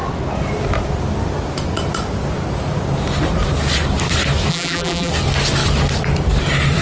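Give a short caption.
Red silicone spatula working soft cream cheese in a glass bowl, mixing powdered sugar into it for frosting: soft squishing and scraping, with many light clicks and taps of the spatula against the glass.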